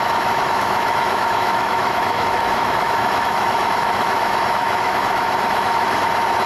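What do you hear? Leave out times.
Sound of a truck engine idling, laid over the toy footage. It is loud and steady, with a constant tone running through it and no revving or change.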